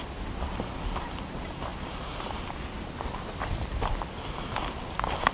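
A hiker's footsteps on a dirt forest trail scattered with dry leaves: irregular soft crunches and thuds, with a slightly louder pair near the end.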